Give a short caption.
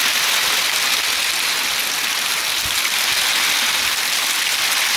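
Heavy tropical rain pouring in a steady, dense hiss, with low rumbling gusts of wind now and then.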